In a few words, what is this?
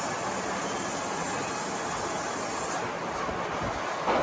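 sawmill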